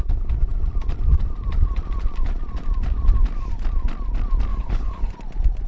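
GenMax GM3300i inverter generator's 145cc four-stroke engine running rough on choke just after its first start, firing in rapid, uneven pops with a repeating falling chirp. It smokes as it burns off the oil put down the spark plug hole to prime it.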